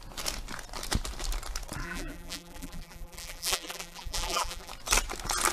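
Foil wrapper of a Panini Prizm baseball card pack being torn open and crinkled by hand, in irregular crackling bursts.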